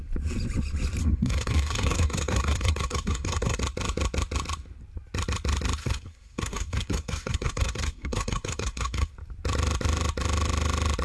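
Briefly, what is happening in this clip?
Dense rubbing, scraping and knocking handling noise from an action camera sealed in a waterproof case, over a heavy low rumble, as its wearer moves and crouches through brush, with a few brief lulls.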